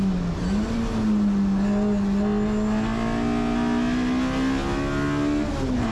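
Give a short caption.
Opel Kadett C GT/E hillclimb race car's engine at high revs under hard acceleration, heard from inside the stripped cabin. The note climbs steadily and dips briefly and recovers several times through gear changes and corners.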